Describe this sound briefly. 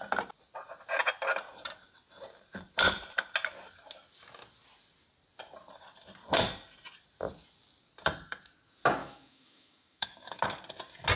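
Small painted steel clips and parts being fitted into the sheet-steel housing of an electric hotplate: irregular sharp metallic clicks, clinks and taps as the pieces are handled and snapped into place.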